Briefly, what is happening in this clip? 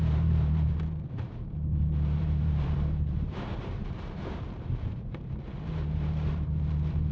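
Heavy rain and strong storm wind battering a moving car, heard from inside the cabin through the dashcam: a dense rush of rain hitting the car, with a deep low rumble that swells and fades several times.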